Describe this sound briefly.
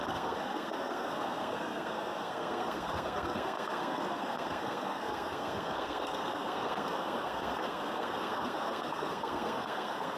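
River water flowing steadily, an even rushing.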